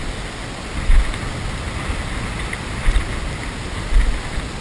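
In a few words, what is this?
footsteps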